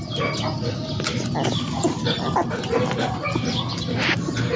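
A litter of golden retriever puppies whimpering and squeaking, with many short, high, sliding calls one after another and a sharper one about two and a half seconds in.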